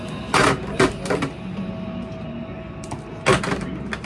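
Small hard items clacking and knocking together as toiletries and hair accessories are sorted and packed away by hand: a few sharp knocks, about half a second in, a second in, and again near three and a half seconds.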